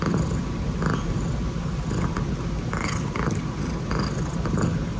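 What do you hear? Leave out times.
Domestic tabby cat purring faintly and steadily as it is stroked under the chin, with scattered soft clicks.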